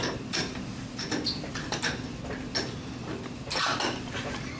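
Light clicks and clinks of a wooden plate blank and metal tools being handled at a woodturning lathe, with a louder clatter just before the end. A steady low hum runs underneath.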